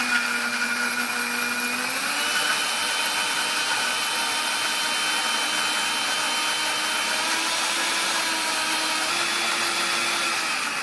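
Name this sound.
blender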